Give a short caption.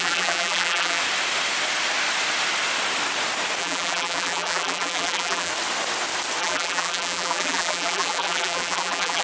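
Heavy tropical downpour, a dense steady hiss of rain on the road, with bus tyres swishing through standing water as buses drive past.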